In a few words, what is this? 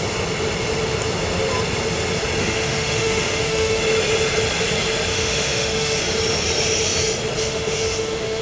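train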